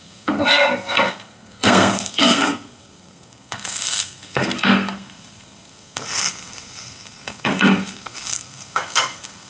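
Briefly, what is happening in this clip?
Metal spatula scraping and pressing on a flat non-stick tawa griddle under a cooking gourd pancake, in several short strokes with pauses between them.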